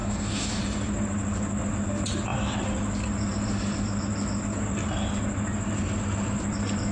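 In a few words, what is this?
insects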